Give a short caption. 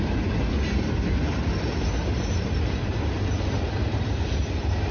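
Freight train tank cars and gondolas rolling past close by: a loud, steady rumble of steel wheels on rail, with a few sharp wheel clicks over the rail joints.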